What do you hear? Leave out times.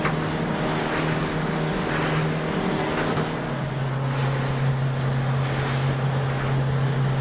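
Bar Crusher boat's engine running steadily under way.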